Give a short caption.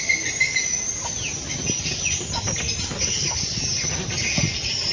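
A dense, high-pitched chorus of insects chirring steadily, with a few bird chirps mixed in and a low rumble underneath.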